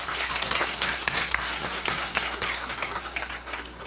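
Audience applauding faintly, many hands clapping, tapering off near the end.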